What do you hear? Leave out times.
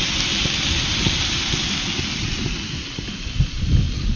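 Fresh fish sizzling on a hot barbecue plate.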